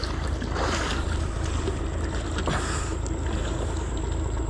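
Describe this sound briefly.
A boat's engine running steadily, a continuous low rumble with a steady hum, with short sounds scattered over it.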